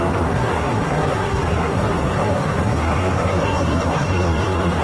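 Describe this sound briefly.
CN intermodal freight train's cars rolling past at a distance: a steady low rumble.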